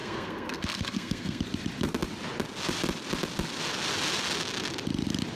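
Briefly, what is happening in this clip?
Fireworks going off: rapid strings of sharp pops and crackles with a few deeper bangs.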